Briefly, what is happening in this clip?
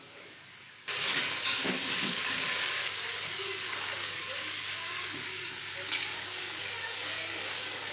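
Instant Pot Duo control panel beeping: a quick run of about seven high beeps as its buttons are pressed to set the pressure-cooking time.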